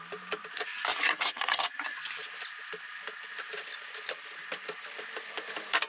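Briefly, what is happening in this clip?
Metal fork parts clicking and clinking as the spring is worked off a pitbike's Marzocchi-copy fork cartridge, with the nut held stuck by threadlocker.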